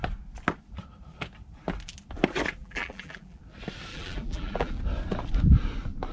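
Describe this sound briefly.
A trail runner's footsteps on rocky scree and stony ground: sharp clicks and crunches of shoes on stone.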